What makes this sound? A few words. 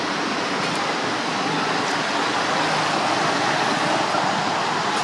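ambient noise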